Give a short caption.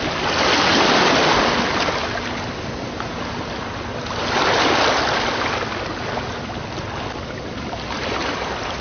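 Gentle ocean waves breaking and washing up a beach.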